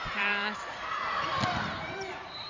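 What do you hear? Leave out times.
Volleyball gym crowd noise: scattered voices of players and spectators calling and chattering, with a ball bouncing on the hardwood court.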